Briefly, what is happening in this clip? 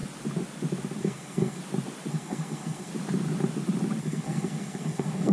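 Low, irregular knocks and bumps of gear being handled on a fishing kayak's hull.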